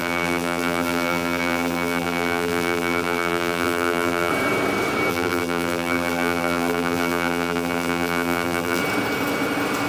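Steady machine drone with a thin, constant high whine, from an automated weld build-up rig turning a worn Caterpillar dozer track idler as it lays new metal onto the tread.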